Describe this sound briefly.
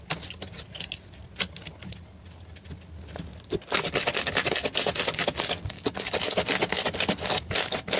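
Slime being squeezed, poked and stretched by hand, making small wet clicks and pops.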